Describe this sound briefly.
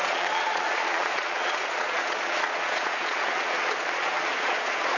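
Live audience applauding steadily, a dense even clapping.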